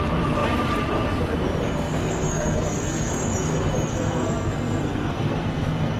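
Alstom Metropolis C751A metro train running with a steady low rumble. A high, thin squeal comes in about two seconds in and fades out around four and a half seconds.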